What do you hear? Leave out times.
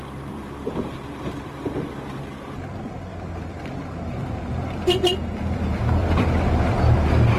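Bus motorhome's diesel engine running as it drives slowly across a wooden plank bridge, growing louder as it nears and passes close by, with the loose planks knocking under its wheels.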